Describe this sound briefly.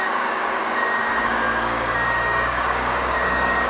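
A steady mechanical drone, like a machine or engine running, with faint whining tones that shift in pitch now and then.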